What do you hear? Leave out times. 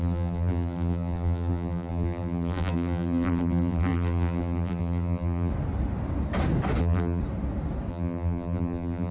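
Steady low hum inside a tram standing at a stop.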